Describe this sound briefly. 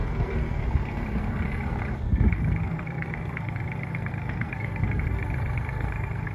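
Kubota L3200D compact tractor's three-cylinder diesel engine running steadily while the front-end loader's bucket is raised and lowered.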